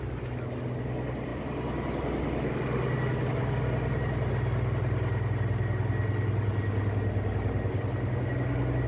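Passenger cruise boat's engine running steadily, a low rumble that grows a little louder through the middle.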